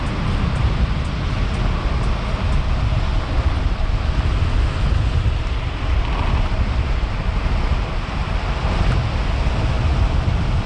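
Heavy, steady wind rumble on the microphone from riding an electric tandem bicycle at about 30 to 34 mph.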